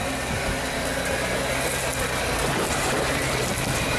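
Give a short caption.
Jeep Wrangler TJ rock crawler's engine running at low speed as it crawls over rock.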